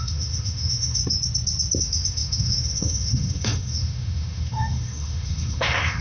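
Crickets chirping in a steady, fast-pulsing high trill over a low background rumble, with a sharp click about three and a half seconds in.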